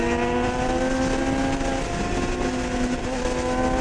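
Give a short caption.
Suzuki GSX-R 750's inline-four engine pulling at freeway speed.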